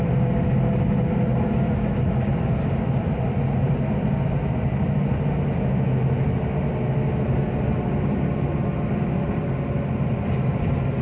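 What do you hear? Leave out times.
Solaris Urbino 12 III city bus under way, heard from inside the passenger cabin: a steady engine and drivetrain drone with road rumble, its tones drifting a little in pitch with speed.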